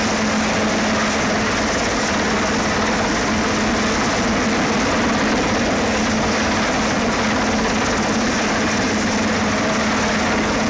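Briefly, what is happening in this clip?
Coastguard search-and-rescue helicopter hovering close overhead during a winch drill, its rotor and turbine engines running loud and steady with a constant hum.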